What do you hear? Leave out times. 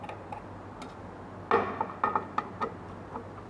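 Small sharp metallic clicks and taps in scattered clusters as a long screwdriver loosens the screws of a print head adapter board on a UV printer carriage's metal plate.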